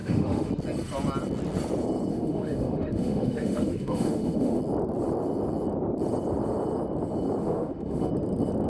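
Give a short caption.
Wind and sea rush on an open fishing boat with faint voices.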